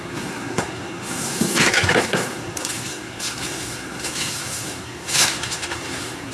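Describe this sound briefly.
Hands scrubbing and squeezing a shampoo-lathered closure wig in a plastic salon shampoo bowl.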